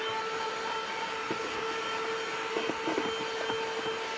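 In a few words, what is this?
car vacuum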